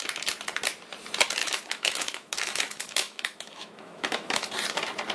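Plastic anti-static bag crinkling and crackling with rapid, irregular crackles as hands work it open, easing off briefly about three and a half seconds in.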